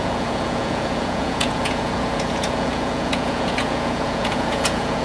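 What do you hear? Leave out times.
Computer keyboard keys clicking as short DOS commands are typed, in two runs of keystrokes.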